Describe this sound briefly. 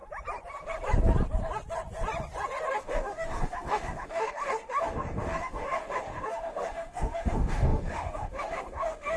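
Several dogs barking hard and continuously, with yelps and whimpers mixed in, as they bay a wild cat they have cornered. A few low thumps sound under the barking.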